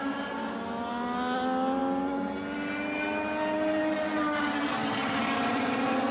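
A pack of Legends race cars running laps on an oval, their Yamaha motorcycle engines heard as several overlapping notes that rise and fall. The pitch dips about half a second in and climbs again as the cars power off the turn.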